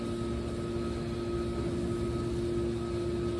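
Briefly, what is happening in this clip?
Hydraulic metal baler running: a steady drone and whine from its hydraulic pump and motor while the cylinders close the lid over the press box.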